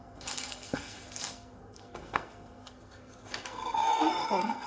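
Rustling and a few light knocks as things are handled on a worktop, then a short pitched vocal sound like a hum, about three and a half seconds in.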